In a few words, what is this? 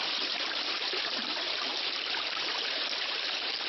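noise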